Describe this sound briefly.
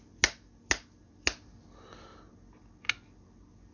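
A person snapping their fingers.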